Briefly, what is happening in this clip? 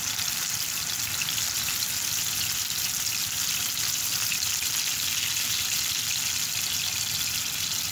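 Prosciutto-wrapped cod sizzling in olive oil in a frying pan.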